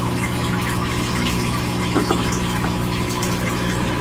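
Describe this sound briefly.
Aquarium filter running: a steady trickle of water over a low, even hum.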